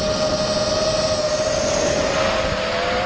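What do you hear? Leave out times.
FPV quadcopter's electric motors and propellers whining steadily.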